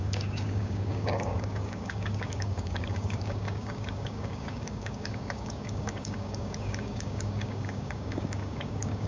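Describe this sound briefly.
Cats crunching dry kibble: a steady run of small crunches and clicks over a low steady hum.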